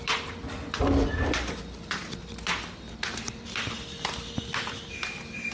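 Footsteps on hard tiled stairs and floor, about two sharp steps a second, with a low thump about a second in.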